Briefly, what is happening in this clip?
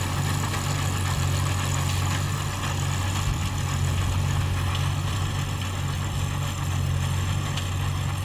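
Farmall B tractor's four-cylinder engine running steadily as it pulls an IHC ground-drive grain binder, with the binder's mechanism clattering as it cuts and binds oats.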